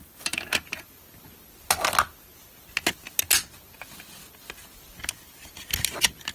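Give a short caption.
Toy cars and a plastic playset being handled: scattered clicks and knocks.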